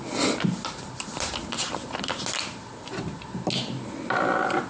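Small clicks, taps and rustles of hands handling a UV resin tube and tools at a fly-tying vise, with a short squeaky scrape a little after four seconds in.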